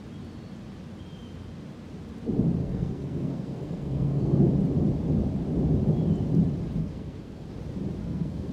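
Thunder: a sudden clap about two and a half seconds in that rolls into a long, deep rumble, swelling and easing, over a steady hiss of heavy rain.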